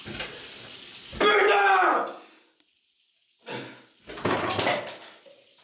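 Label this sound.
sink tap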